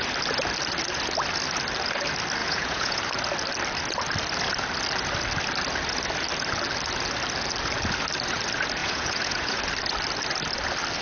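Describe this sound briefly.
Spring water trickling steadily as a thin stream falls from a mossy rock into a pond and splashes on the surface.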